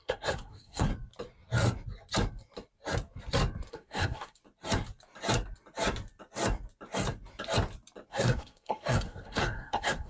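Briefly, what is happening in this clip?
Drawknife shaving a walnut log clamped in a bench vise.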